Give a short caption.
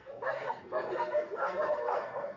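Several dogs barking and yipping over one another in quick, repeated barks.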